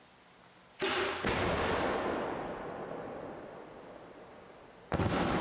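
Homemade aerial firework shells going off: two sharp bangs close together about a second in, then another near the end, each followed by a long rolling echo that slowly fades.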